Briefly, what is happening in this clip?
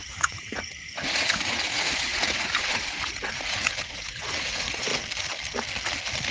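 A steady high-pitched chorus of night insects calling from the field.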